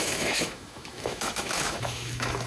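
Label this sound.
gear handling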